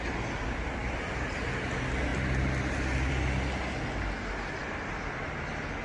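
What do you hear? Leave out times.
Street traffic noise.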